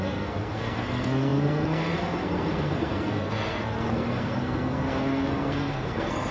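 Steady mechanical running noise from an engine or motor, with humming tones that slowly rise in pitch a couple of times and a few faint clicks.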